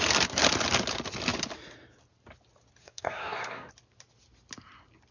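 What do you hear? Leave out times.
Close handling noises.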